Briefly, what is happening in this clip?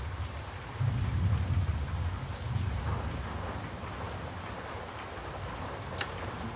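Steady hiss like rain falling.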